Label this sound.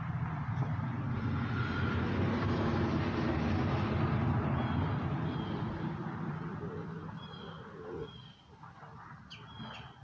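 gold pan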